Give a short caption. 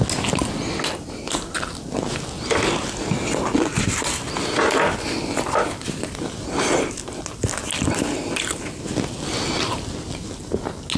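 Close-miked chewing and biting of thin-crust chicken pizza, the crisp crust crunching between the teeth in many irregular cracks.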